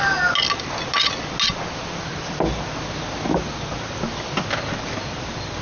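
A metal utensil clinks sharply against a plate about four times in quick succession as dried shrimp is scraped off onto a serving plate. Two softer knocks follow, then it goes quiet.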